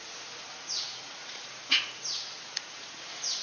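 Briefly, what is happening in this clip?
A bird calling outdoors.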